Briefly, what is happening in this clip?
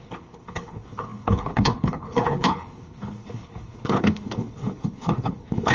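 Irregular clanks, knocks and scraping of metal parts as the battery box is worked back into place in the engine bay of a 2006 Arctic Cat T660 Turbo Trail snowmobile.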